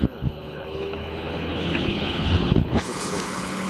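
Road traffic passing: a steady engine and tyre noise that swells a little past halfway, with a couple of short knocks in the first half second.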